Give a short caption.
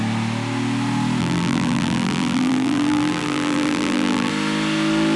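Mazda KLZE 2.5-litre V6 under full load on a chassis dyno, its note climbing slowly in pitch.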